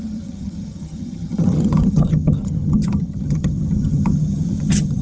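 Pedal drive of a Native Slayer Max kayak being pedaled, starting about one and a half seconds in: a loud, steady low rumble with irregular clicks and knocks.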